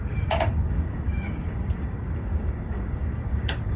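A small bird chirps over and over, a short high note every fraction of a second. A sharp clink about half a second in and a few lighter clicks near the end come from a metal jigger and bottle being handled at a glass of ice.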